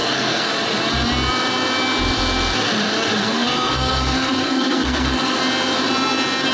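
Countertop blender motor running steadily, pureeing boiled apples with water and spices into a thick sauce; a constant whir with a faint motor whine that drifts up and down in pitch.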